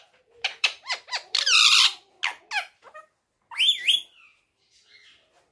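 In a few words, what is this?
parrot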